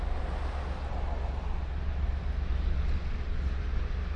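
Low, fluctuating wind rumble on the microphone over faint, distant vehicle noise.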